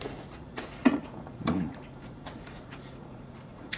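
Close-miked eating: a few scattered, sharp wet clicks and smacks of chewing, with light taps of wooden chopsticks against the dishes.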